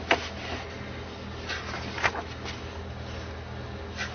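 Pages of a large paperback coloring book being handled and turned: a few short papery rustles and taps, two near the start, one about two seconds in and one near the end, over a low steady hum.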